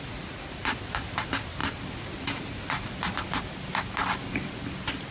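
A dozen or so faint, sharp clicks at irregular intervals, starting about half a second in over a quiet background.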